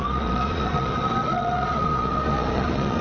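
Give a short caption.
Jet airliner cabin noise: the steady rumble and hum of the engines and airflow while the aircraft rolls along the runway.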